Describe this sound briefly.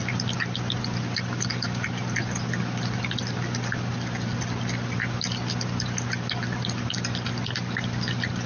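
Gray tabby cat eating wet chicken paté from a glass plate.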